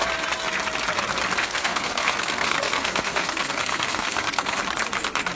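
Audience applauding: dense, steady clapping from many hands that begins to die away near the end.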